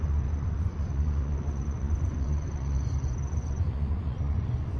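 Crickets trilling in a steady high note, over a steady low rumbling noise.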